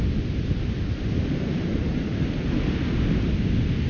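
Wind buffeting the microphone: a steady, gusty low rumble with a fainter hiss above it.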